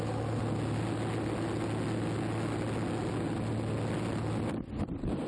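Steady drone of a light aircraft's engine and propeller with wind rushing in through the open jump door. The drone cuts off a little before the end, broken by a few abrupt jolts in the rush.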